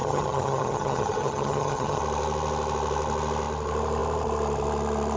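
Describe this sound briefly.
A supercar's engine idling steadily and loudly, just after starting up.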